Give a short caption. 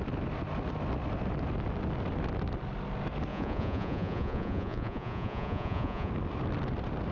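Paramotor trike's engine and propeller running steadily in flight, with heavy wind buffeting on the microphone.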